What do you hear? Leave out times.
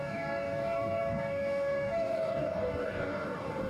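Federal Signal 2T22 two-tone air raid siren sounding the attack signal, heavily reverberant with neighbourhood echo added by convolution with a firework impulse response.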